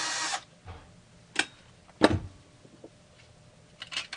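Cordless drill spinning out a screw on a Husqvarna 350 chainsaw, cutting off about half a second in. Then a short metallic clink, a louder knock a little after two seconds as parts are handled and set down, and light clicking near the end.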